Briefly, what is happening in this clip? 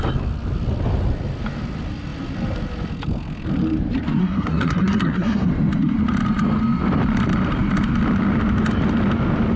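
Riding noise from an e-cargo bike at about 20 km/h: wind buffeting the microphone and tyre noise.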